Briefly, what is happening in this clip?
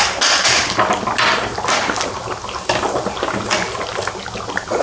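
Dry ice bubbling and popping in water inside plastic cups.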